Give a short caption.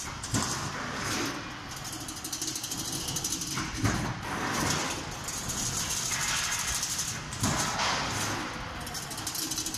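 A 4 m wide fully automatic single-wire chain link fence machine running as it weaves wire into diamond mesh.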